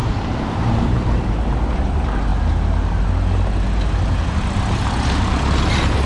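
A steady low rumble of city street noise, heaviest in the bass.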